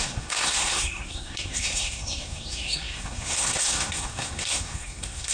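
Dry bamboo sticks and twigs rustling and clattering as they are pulled by hand from a firewood pile. The sound comes in short, irregular bursts, loudest about half a second in and again near four and a half seconds in.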